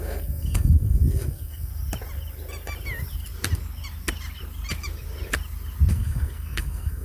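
Outdoor ambience: wind buffets the microphone in low rumbling gusts, loudest about half a second in and again near the end. Scattered sharp clicks and a few faint bird chirps come through between the gusts.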